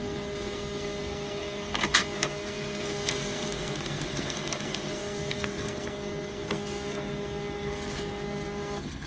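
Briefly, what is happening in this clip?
HP LaserJet M15w laser printer printing a configuration page.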